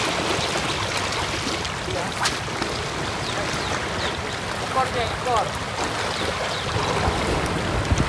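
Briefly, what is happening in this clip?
Steady wash of shallow sea water lapping around the shore and a wading angler.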